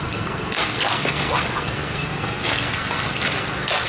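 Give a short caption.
Macaques splashing and sloshing in a shallow rainwater puddle.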